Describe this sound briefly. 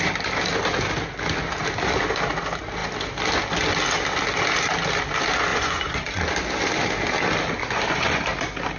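Plastic cereal bag crackling and dry cereal pieces rattling into a ceramic bowl.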